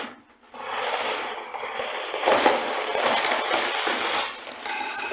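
Motorised LEGO Technic tank driving over obstacles: plastic gears and track links clattering and ratcheting, with a sharper clack about two seconds in.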